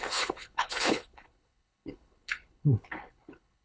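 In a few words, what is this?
eating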